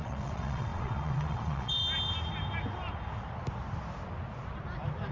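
A referee's whistle blows once about one and a half seconds in, a steady shrill note lasting just over a second. Under it runs a steady low rumble, with faint distant shouts from players.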